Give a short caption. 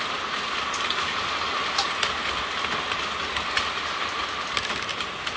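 Model electric train running toward the microphone on a model railway: a steady motor whine with light clicks of the wheels over rail joints.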